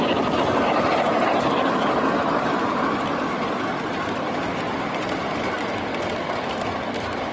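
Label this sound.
model train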